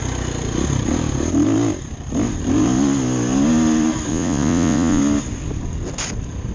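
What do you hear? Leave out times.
Enduro motorcycle engine being ridden hard off-road, revving up and falling back again and again as the throttle opens and closes and the gears change.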